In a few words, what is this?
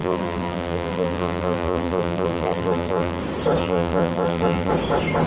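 sugar glider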